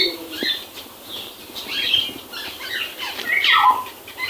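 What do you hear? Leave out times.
Small birds chirping faintly: many short, high calls scattered throughout, some of them quick falling whistles.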